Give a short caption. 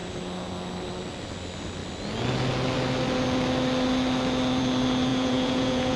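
Electric motor and spinning propeller of a ParkZone Radian RC glider, heard from onboard over steady wind rush.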